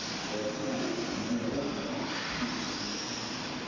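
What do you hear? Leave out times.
Radio-controlled drift cars running in close tandem on a smooth indoor track: a steady hiss of tyres sliding, with motor whine that wavers in pitch.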